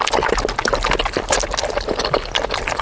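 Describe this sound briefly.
Close-miked eating sounds: wet chewing and sharp lip and mouth smacks of a person eating fried rice and chicken in thick gravy by hand, with many quick clicks.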